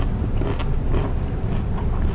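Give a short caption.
A person chewing a mouthful of food close to the microphone: small wet clicks and crunches.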